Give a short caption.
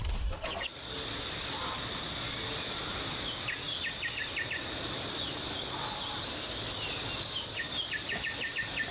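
Countryside ambience: a steady high insect drone with birds chirping in short repeated notes.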